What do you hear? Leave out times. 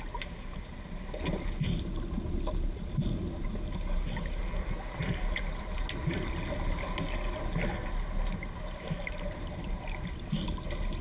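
Underwater sound heard through a camera's waterproof housing: a steady low rumble of moving water with scattered sharp clicks and knocks.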